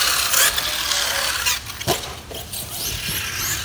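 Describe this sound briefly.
Arrma Outcast 6S electric RC stunt truck driven hard in short bursts: the brushless motor whines up and down in pitch while the tyres scrub and squeal on concrete, with several sharp knocks as the truck bangs down or hits the bowl.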